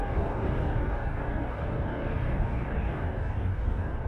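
Honda CB Hornet 160R single-cylinder motorcycle riding at a steady speed: a constant engine and wind rumble, with a thin, steady high-pitched note running over it.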